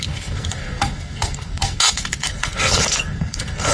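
Repeated sharp knocks and cracks, with three short crunching bursts: hard food being smashed open by hand to get at what is inside.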